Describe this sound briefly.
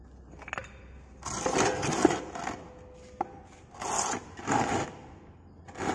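Moulding boxes and split-pattern pieces being handled and set down on a moulding board: a series of irregular scrapes, knocks and clatters.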